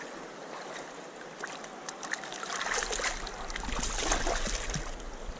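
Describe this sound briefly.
Steady flowing creek water, broken by a few brief splashes from a large rainbow trout thrashing at the surface.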